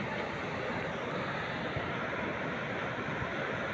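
Rushing floodwater: a torrent of muddy rainwater churning and splashing as it pours out from under the ghat steps, a steady dense roar of water.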